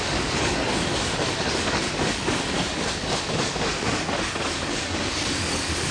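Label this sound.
freight train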